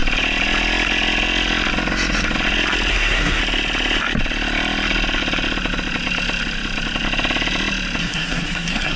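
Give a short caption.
Dirt bike engine running at low, varying revs while riding over rough ground.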